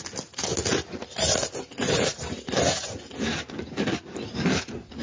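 A rapid run of short, close-up crunches, about two a second.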